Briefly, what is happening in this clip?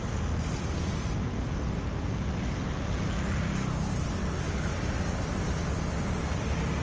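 Road traffic: motorbikes and cars passing on a wet road, a steady rumble with tyre hiss.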